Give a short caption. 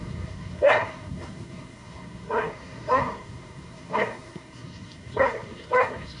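A dog barking repeatedly in short barks, singly and in quick groups of two or three, about fourteen in all.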